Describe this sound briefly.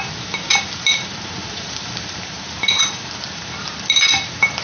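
Metal spoon clinking against a ceramic plate and the wok as spice powders are pushed off into the pan: about a dozen sharp, ringing clinks at irregular intervals, over a faint steady sizzle of onions frying in oil.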